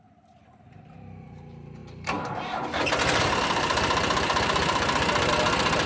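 Farmtrac 60 tractor's three-cylinder diesel engine with Bosch inline injection pump being started: it cranks, catches about two seconds in, and settles into a loud, steady run.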